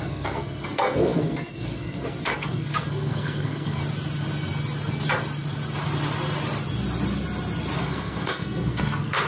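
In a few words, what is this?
metal tapping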